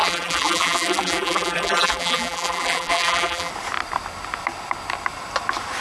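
Rustling and scraping in the straw bedding of a small wooden dog house, with sharp clicks and light knocks that grow sparser after about four seconds.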